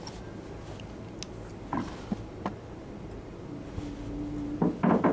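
Things being handled in a kitchen cupboard: a few faint ticks, then a quick cluster of sharp knocks and clinks near the end as items inside are moved.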